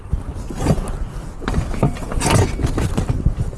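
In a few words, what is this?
tyre changer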